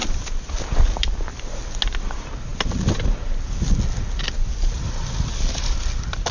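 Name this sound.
footsteps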